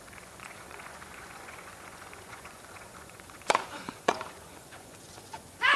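A tennis ball struck hard by a racket twice, about half a second apart, a serve and its return, over a faint crowd hush on a grass court. A louder hit comes right at the end as the rally goes on.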